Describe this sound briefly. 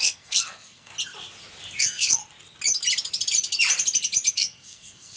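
Two rose-ringed (Indian ringneck) parakeets squabbling: runs of short, sharp, high-pitched calls and chatter that come and go, with quieter gaps between them. The owner calls it their angry mood.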